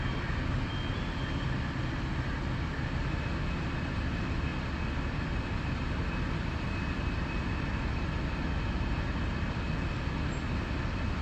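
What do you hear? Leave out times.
Fire truck engine running steadily, a constant low hum and rumble.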